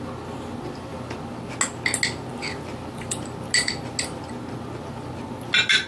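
Metal spoon clinking against glass bowls: a few light, separate clinks from about one and a half seconds in, then a louder quick clatter of glassware near the end.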